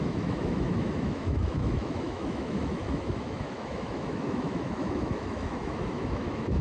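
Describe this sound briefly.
North Sea surf breaking and washing in steadily, with wind buffeting the microphone.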